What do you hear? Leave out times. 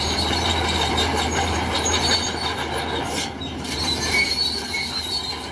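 Crawler bulldozer running, its diesel engine a steady low drone while its steel tracks squeal high-pitched and clank as it moves and pushes fill.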